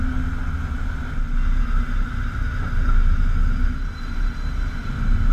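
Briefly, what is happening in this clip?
Thunderstorm outside.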